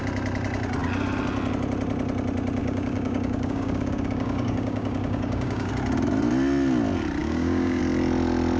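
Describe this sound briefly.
Trail motorcycle engine idling steadily.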